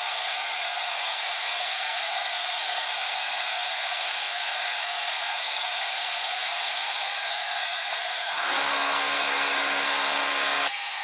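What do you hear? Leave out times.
Glass bead blasting in a blast cabinet.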